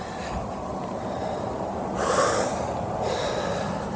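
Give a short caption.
A man doing a forceful breathing exercise.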